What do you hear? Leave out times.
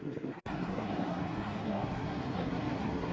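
Rough sea surf breaking steadily on a beach, with wind rumbling on the microphone.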